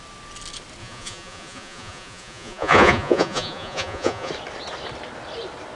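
A front door is flung open with one loud thud about two and a half seconds in, followed by faint bird chirps.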